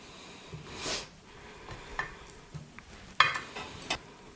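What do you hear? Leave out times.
Knife and cutlery clicking and clinking against a plate as a baked potato is cut open.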